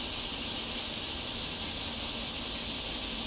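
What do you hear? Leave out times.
Steady high-pitched insect chorus, with faint short chirps repeating irregularly above it, over a soft even background hiss.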